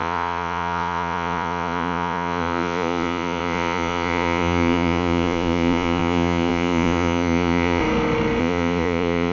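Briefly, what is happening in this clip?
Electric motor and pusher propeller of a Multiplex Easystar RC model plane, heard from its onboard camera.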